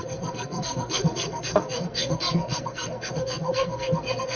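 Jeweler's saw cutting through metal sheet on a bench pin, with quick, even back-and-forth strokes, about four a second, that stop near the end.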